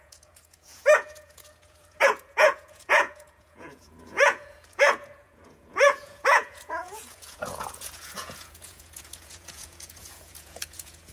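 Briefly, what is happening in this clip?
Dog barking.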